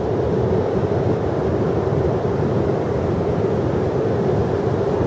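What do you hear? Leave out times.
Heavy Atlantic surf: large waves raised by offshore storms breaking continuously, heard as a loud, steady wash, with wind on the microphone.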